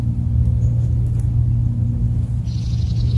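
Two short high trills, one at the start and one about two and a half seconds in, typical of a bird call, over a steady low hum.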